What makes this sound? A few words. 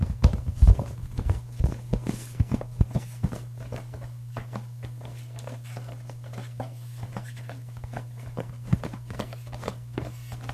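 tapping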